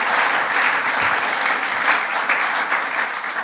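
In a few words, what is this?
applause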